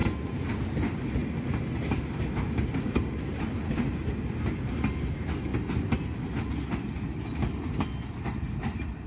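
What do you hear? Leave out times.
Freight train of mining hopper wagons rolling past: steady rumble of steel wheels on rail with a continual clickety-clack over the rail joints.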